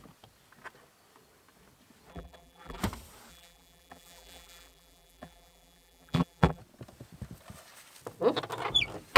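Handling knocks of a portable power station being lifted out of a car and set down on a plastic storage crate lid: light rustles, two sharp knocks, then a clatter with a brief squeak ending in a loud thump.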